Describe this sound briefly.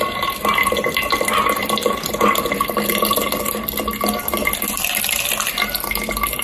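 A saucepan of water and coffee grounds heating on a gas burner with a faint hiss that grows as it nears the boil.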